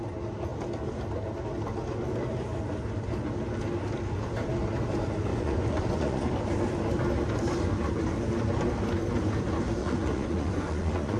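Airport moving walkway running: a steady low rumble with a hum from its machinery and belt, with a light rattle, growing slowly louder.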